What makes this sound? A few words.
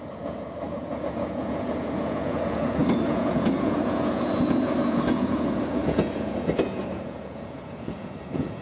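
train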